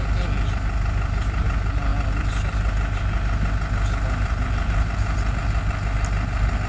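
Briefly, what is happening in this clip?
Steady low rumble of wind buffeting the microphone, under faint distant voices.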